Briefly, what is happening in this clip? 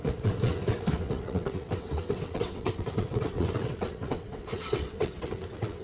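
Kawasaki R211A subway car with Alstom OptONIX IGBT-VVVF propulsion running at speed, its wheels clicking rapidly over the rail, over a steady hum from the traction equipment.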